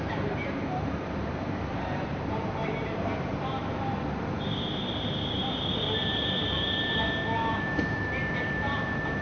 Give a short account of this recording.
train station Narbonne, Captation : Zoomh4n